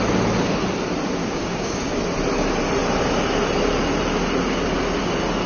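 Coach bus engine running as the bus pulls away, its sound slowly fading as it moves off. A short hiss comes about one and a half seconds in.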